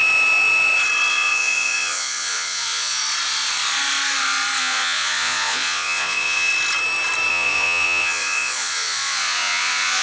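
DeWalt 12V XTREME 5-3/8-inch brushless cordless circular saw running with a high, steady whine and cross-cutting a 2x4 twice. Each cut lasts about three to four seconds and turns the whine into a rough ripping noise. The first cut starts about two seconds in, the second about eight seconds in, and the saw runs free in between and afterwards.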